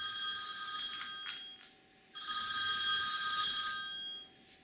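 Telephone ringing twice. Each ring lasts about two seconds, with a short pause between them.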